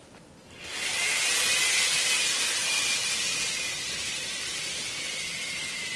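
N-gauge model of a Hankyu 1300 series train pulling out: a whirring motor and wheel hiss with a faint high whine. It comes in about half a second in and fades slowly as the train moves away.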